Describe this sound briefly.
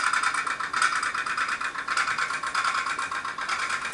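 Candle-powered tin pop-pop toy steam boat running, its engine making a fast, steady putt-putt of small pops as steam pulses push it through the water.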